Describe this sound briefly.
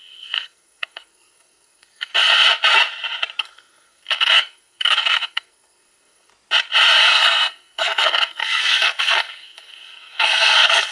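Toy 27 MHz CB walkie-talkie hissing radio static through its speaker, cutting in and out in short stretches with silent gaps as it is handled.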